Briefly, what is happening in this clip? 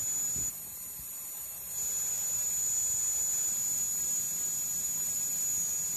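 High-speed dental handpiece with a round bur running with a steady high-pitched whine while drilling an amalgam filling out of a molar.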